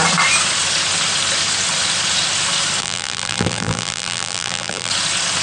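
Shrimp frying in hot oil in a wok, a steady sizzling hiss. Two sharp knocks come about three and a half seconds in.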